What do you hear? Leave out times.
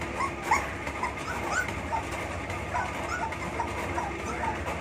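A litter of young Rottweiler puppies whimpering.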